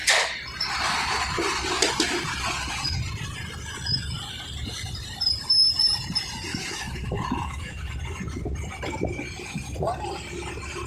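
Wind rushing over the microphone of a vehicle moving through city traffic, with a low rumble of engines and tyres underneath. The wind is loudest in the first couple of seconds, and a few brief faint high squeals come through.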